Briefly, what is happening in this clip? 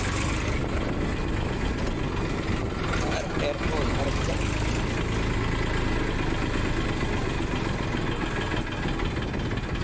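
Farm tractor's diesel engine running steadily under way, heard loud and close from the driver's seat beside the upright exhaust pipe.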